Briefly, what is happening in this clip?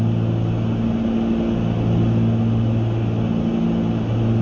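Cabin drone of a Cessna 310Q's two piston engines and propellers in flight.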